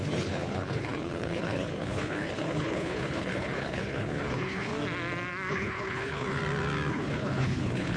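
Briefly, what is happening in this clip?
An engine running continuously, its pitch rising and falling as the revs change.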